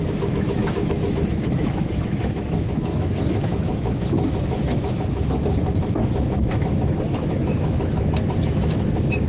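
Longtail boat's engine running steadily at low speed with an even throb. A single sharp knock about six seconds in.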